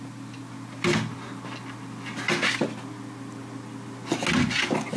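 A few short knocks and scuffs, one about a second in, a pair a little later and a cluster near the end, from a puppy moving and jumping about.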